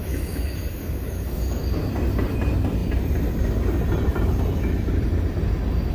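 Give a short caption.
Freight cars (autoracks, covered hoppers and tank cars) rolling past close by: a steady heavy rumble of steel wheels on rail.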